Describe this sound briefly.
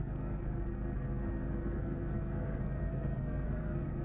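Sidecar motorcycle's engine running steadily under way.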